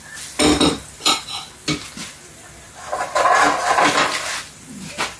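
Cooking spoon knocking and scraping against a pot of spareribs in thick sauce as the finished dish is served up: a few sharp clanks about half a second in, then a longer stretch of scraping and clinking in the middle.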